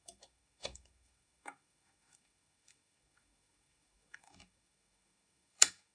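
Small plastic clicks and knocks as a mains plug is pushed into a wall socket and a connector is seated in a 3D-printed power-supply case, then one loud, sharp click of the case's switch being pressed about five and a half seconds in.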